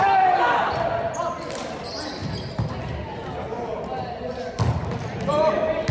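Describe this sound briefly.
Indoor volleyball rally in a large gym: players' voices calling and shouting over one another, with repeated sharp thumps of the ball being struck and hitting the floor.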